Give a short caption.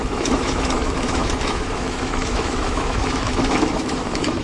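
Mountain bike rolling fast along a dirt forest trail: a steady rumble of the tyres on the ground mixed with wind buffeting the microphone.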